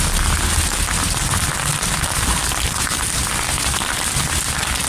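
Rain falling on an umbrella: a steady hiss of rain with irregular drops tapping on the fabric overhead.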